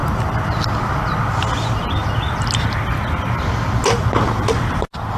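A compound bow shot: one loud, sharp snap of the string about three and a half seconds in, followed by two quieter knocks within the next half second. Fainter clicks come near the start and about half a second in.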